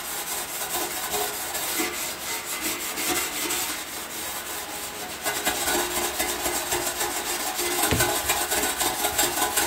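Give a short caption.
Razor blade scraping old RTV sealant and gasket residue off the sealing flange of a Jeep Cherokee XJ oil pan, cleaning the surface for a new gasket.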